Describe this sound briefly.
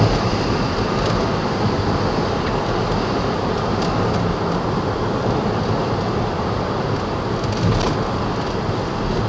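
Interior driving noise of a 2010 Ford Flex with the 3.5-litre twin-turbo V6: steady road and tyre noise.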